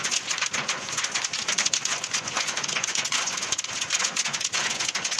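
Heavy rain and hail pelting the vehicle's roof and windshield, heard from inside the cab: a dense, loud patter of countless sharp ticks.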